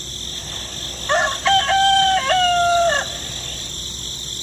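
A rooster crowing once: a single cock-a-doodle-doo of about two seconds, starting a little over a second in. It plays over a steady high hiss.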